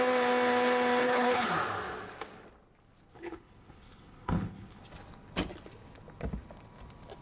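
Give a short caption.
Countertop blender puréeing tomatoes, basil and milk into a liquid gelato base: a few knocks of the jar and lid.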